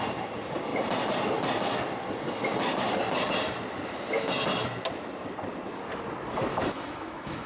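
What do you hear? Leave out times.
JR East E233-series electric train rolling past close by, its steel wheels on the rail giving a shrill, high-pitched ringing with each bogie that passes.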